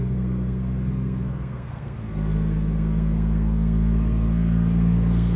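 Heavy truck's diesel engine droning steadily, heard inside the cab while driving. About one and a half seconds in it dips briefly and comes back at a slightly different pitch.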